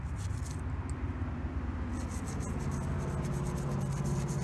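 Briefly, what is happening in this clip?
Toothbrush scrubbing the metal base of a die-cast model car in scrubbing strokes.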